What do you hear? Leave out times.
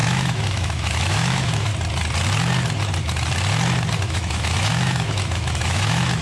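Supercharged V8 hot rod engine with Enderle mechanical fuel injection and open zoomie headers, restarted warm.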